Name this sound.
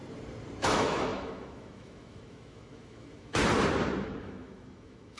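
shotgun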